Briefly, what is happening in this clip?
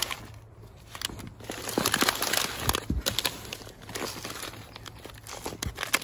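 Handfuls of loose peat-moss-and-compost seed-starting mix being scooped, dropped and pressed into a plastic seedling cell tray in a plastic tub: an uneven crumbly rustling with scattered small crunches and taps.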